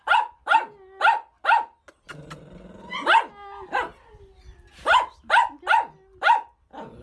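Small dog barking in quick runs of sharp, high yaps, about two or three a second, with low growling in the pauses between the runs.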